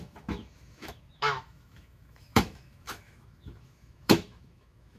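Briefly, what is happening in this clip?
Machete chopping thick cassava roots into pieces.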